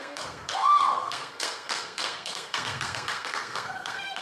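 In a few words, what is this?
clapping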